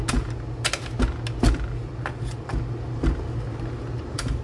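A strip of 1-inch nails being loaded into a nail gun's magazine: a series of irregular sharp metal clicks and light rattles.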